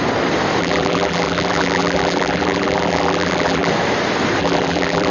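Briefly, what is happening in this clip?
Karjulanjoki river in spring flood, water rushing through the rapids with a loud, steady rush.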